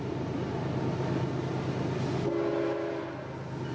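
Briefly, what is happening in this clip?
Diesel freight locomotive approaching and sounding its multi-note air horn.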